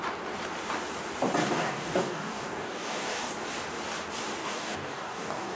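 Wood fire crackling in a cast-iron wood stove, with scattered small pops. About a second in, a small metal kettle is set down on the stovetop with a couple of clanks.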